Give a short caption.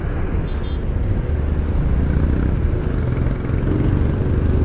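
Steady road and wind noise from a TVS Jupiter scooter under way on a hill road, with its small engine and nearby traffic underneath.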